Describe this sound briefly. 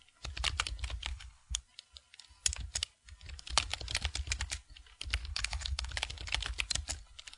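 Typing on a computer keyboard.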